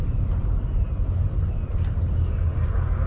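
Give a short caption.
Chorus of insects droning steadily in an even, high-pitched hum, over a low steady rumble.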